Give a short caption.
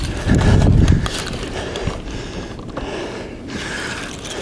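Spinning fishing reel being worked by hand, its gears and anti-reverse clicking as the handle turns.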